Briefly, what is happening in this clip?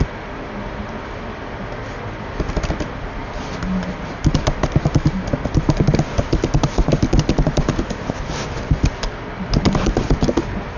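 Typing on a computer keyboard: several quick bursts of key clicks with short pauses between.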